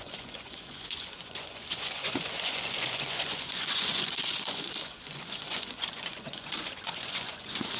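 Leaves and branches crackling and rustling as an African elephant bull browses, with scattered sharp snaps of twigs. The sound thickens in the middle.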